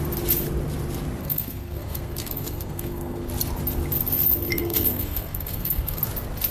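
Heavy 3/8-inch steel chain rattling and clinking as it is handled and wrapped around a log, with many sharp metallic clinks, loudest about four and a half seconds in.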